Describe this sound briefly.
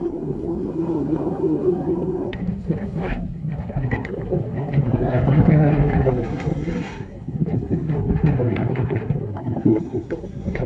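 Underwater sound of scuba divers' exhaled air bubbles rushing and gurgling.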